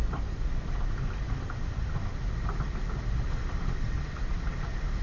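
Uneven low rumble of a Land Rover 90 driving slowly along a flooded, stony track, picked up by a camera mounted on its rear, with faint splashing and small knocks from the water and stones.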